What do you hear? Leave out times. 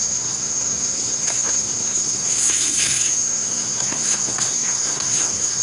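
Steady high-pitched chorus of insects trilling without a break.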